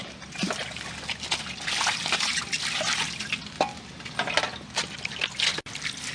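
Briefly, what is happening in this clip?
Water pouring and splashing over a leg of raw beef in a large basin as it is rinsed by hand.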